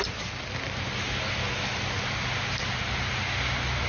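A short knock of the Volkswagen generator's metal housing being turned over in the hands, just after the start, then a faint tick near three seconds as a brush spring is worked into place. All of this sits over a steady low machine hum.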